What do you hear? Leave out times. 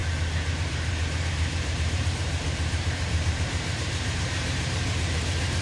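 CSX diesel freight locomotive approaching under power: a steady low engine rumble growing louder as it nears.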